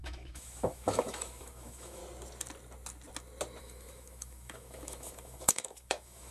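Light clicks and taps of pliers working on the plastic rear sway-bar mounts of an RC buggy as the sway bar is taken off, with one sharper click near the end.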